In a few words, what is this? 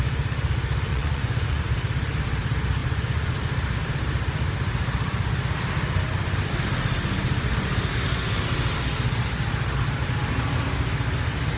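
traffic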